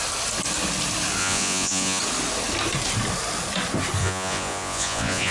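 Cola pouring from a plastic bottle into a metal roasting tray of ribs: a faint trickle and splash of liquid, with a few light clicks.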